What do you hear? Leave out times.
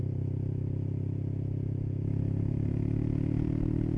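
Yamaha Scorpio 225's single-cylinder four-stroke engine running while riding, through a cheap aftermarket creampie-style silencer.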